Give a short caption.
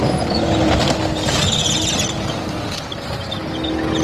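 A large vehicle engine running steadily and loudly, its pitch drifting slightly.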